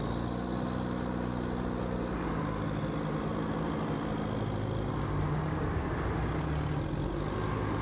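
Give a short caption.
Caterpillar 944A wheel loader's diesel engine running as the machine works through a dirt pile.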